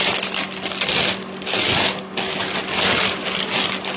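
Clear plastic jewellery packets crinkling and rustling as they are handled, with the loudest crackle about two seconds in.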